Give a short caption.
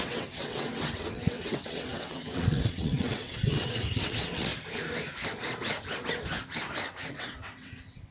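Damp, wrung-out cloth rubbed back and forth over a quilted fabric mattress top in quick, repeated scrubbing strokes.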